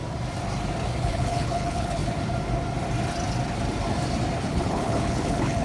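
Go-karts running on a wooden-plank track: a steady, loud low rumble of kart engines and wheels on the boards, with a continuous whine held at one pitch.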